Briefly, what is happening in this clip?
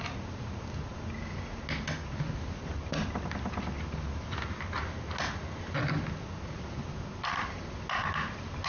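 Irregular sharp clicks and taps of small screws and the plastic shell of a Tippmann TiPX paintball pistol being handled on a tabletop during disassembly.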